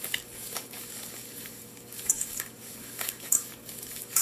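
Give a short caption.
Fluffy slime made from glue and shaving cream being squeezed and kneaded by hand, giving an irregular scatter of small wet clicks and crackles.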